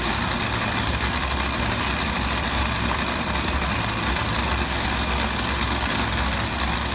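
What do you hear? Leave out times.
Two Top Fuel dragster engines, supercharged V8s burning nitromethane, idling steadily with a heavy low rumble.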